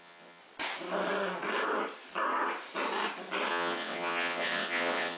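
Bearded Collie puppies growling as they play-fight, starting suddenly about half a second in and going on in a run of loud calls with short breaks.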